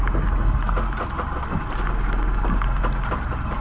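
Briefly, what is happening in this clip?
Small fishing boat's engine running slowly, a steady low rumble, under the patter of rain and water noise.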